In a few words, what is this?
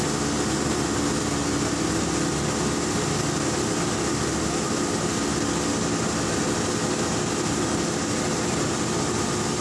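aircraft engine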